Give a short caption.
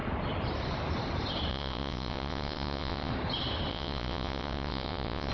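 Steady hiss and hum of an old camcorder tape recording.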